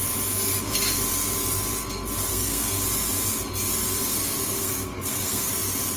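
Aerosol spray can hissing steadily as it sprays, with a few brief dips; the hiss stops about a second before the end.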